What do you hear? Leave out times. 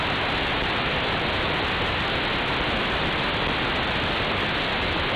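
Steady, loud wind rush on the microphone of a camera mounted on a motorcycle at motorway speed, with no engine note standing out.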